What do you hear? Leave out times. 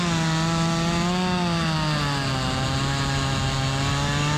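Top-handle chainsaw cutting into a pine trunk, its engine pitch dipping and rising as it loads up in the cut.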